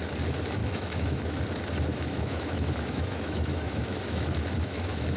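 Car cabin noise in heavy rain: a steady low rumble with the even hiss of rain on the car over it.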